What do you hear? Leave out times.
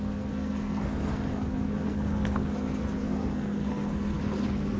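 A boat's engine running steadily, a constant hum, with wind buffeting the microphone.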